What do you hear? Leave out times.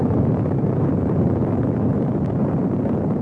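Rocket launch: the engines' steady, deep rumbling noise as the rocket climbs, slowly getting quieter.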